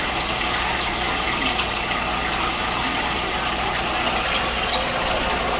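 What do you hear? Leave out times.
Aquarium filter and aeration running: a steady trickle and bubbling of water over a low, even pump hum.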